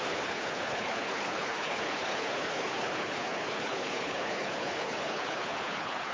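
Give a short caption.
Ocean surf breaking on a reef and beach: a steady, even rush of white-water noise.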